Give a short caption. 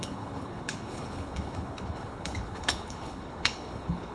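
Scattered metallic clicks and clanks of a hang-on tree stand and strapped climbing sticks as a hunter climbs down them.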